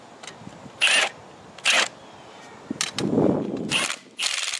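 An impact driver with a 14 mm socket spinning a nut along a threaded steel tie rod in several short bursts, tightening the rod to pull a cracked concrete beam together.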